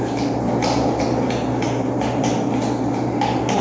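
Light, irregular clicks and rustles from fingers and a plastic comb working through long hair, over a steady low room hum.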